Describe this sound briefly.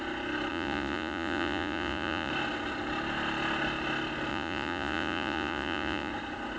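A 1996 Yamaha Kodiak ATV's single-cylinder four-stroke engine running under throttle on a snowy trail.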